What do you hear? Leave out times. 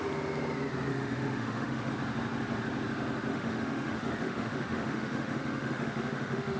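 Harley-Davidson V-Rod's Revolution V-twin, through Vance & Hines pipes.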